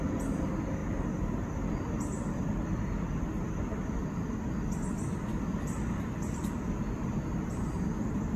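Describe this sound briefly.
Insects singing in the woods.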